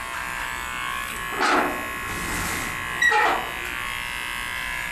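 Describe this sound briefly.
Electric hair clippers running with a steady buzz while shaving a head close to the scalp. Three sharp knocks.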